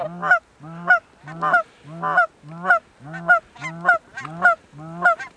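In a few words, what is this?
goose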